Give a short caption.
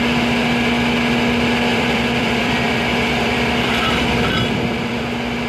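Railroad track maintenance machine's engine and hydraulics running steadily with a constant hum, with a few short clinks from its workhead.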